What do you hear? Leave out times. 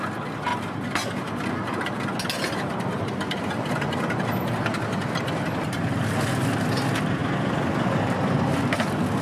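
Stainless-steel cups and spoons clinking, and ice cubes cracking and shifting in a plastic bag as iced coffee is poured and the bag handled.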